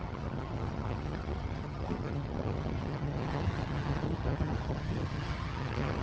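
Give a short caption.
Sea waves washing and breaking against rocks, with wind buffeting the microphone.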